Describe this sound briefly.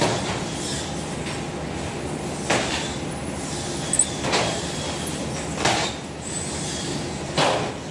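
Airport baggage conveyor belt running with a steady mechanical drone.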